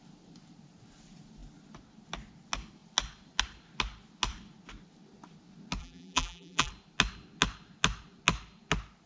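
Hammer blows in two runs of about two or three strikes a second, each run starting with lighter taps and growing to harder strikes, with a short pause between the runs.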